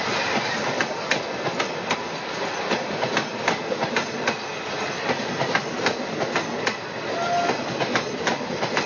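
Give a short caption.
Indian Railways passenger train hauled by a WAP-4 electric locomotive running past: a steady rush of the coaches on the track.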